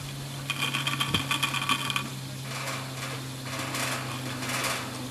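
Haul rope of a 1959 Doppelmayr short-bar surface lift running over the tower's sheave rollers, with a steady low hum. About half a second in, a fast rattling clatter lasts for a second or so, and lighter rattles come and go toward the end.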